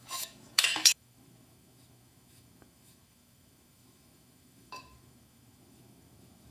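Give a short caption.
Hand tools and a steel tube being handled on a metal jig.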